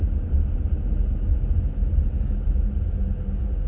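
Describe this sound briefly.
Road noise heard inside a Subaru Crosstrek's cabin while driving: a steady low rumble of Blizzak winter tyres on a snow-packed road, with the engine running underneath.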